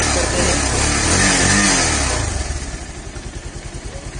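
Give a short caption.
Bajaj Pulsar 220F's single-cylinder four-stroke engine blipped on the throttle several times, the pitch rising and falling with each rev.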